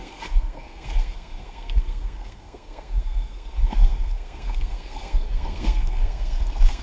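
Water sloshing and splashing as people wade through a shallow river, under a gusty low rumble on the microphone, with a few sharp knocks and faint voices in the background.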